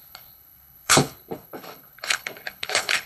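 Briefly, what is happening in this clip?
Sharp plastic clicks and clacks from a toy foam-dart pistol being loaded with a dart and cocked. They come in short clusters.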